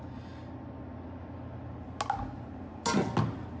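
Stainless steel kitchen pans and utensils being handled on a counter: one sharp clink a little past two seconds in, then a louder clatter of metal about three seconds in.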